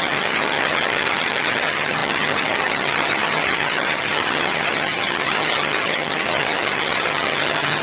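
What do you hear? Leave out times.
Heavy downpour: a loud, steady hiss of rain falling on tiled roofs and a concrete yard, with water pouring off the roof's edge.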